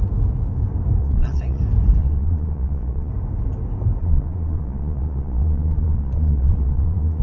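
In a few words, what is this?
car interior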